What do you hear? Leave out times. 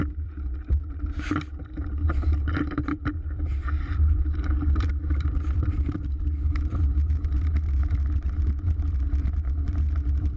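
Riding noise of a mountain bike on a dirt trail, heard from a GoPro strapped to the rider's chest: a loud, steady rumble of wind buffeting the camera and knobby tyres rolling over dirt.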